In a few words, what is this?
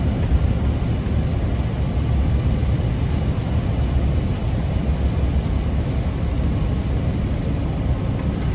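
truck engine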